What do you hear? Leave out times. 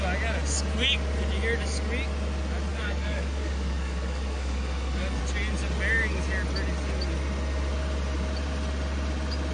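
Skid steer loader's engine running hard as the machine drives.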